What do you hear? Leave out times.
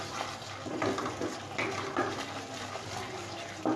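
Spice paste sizzling in hot oil in a wok-style pan as it is fried down, stirred with a spatula that scrapes and knocks against the pan several times.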